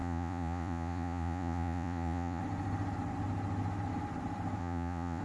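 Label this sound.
washing machine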